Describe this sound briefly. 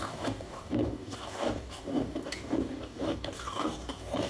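Shaved ice being chewed close to the microphone: a loud, dense run of fast crunches and crackles.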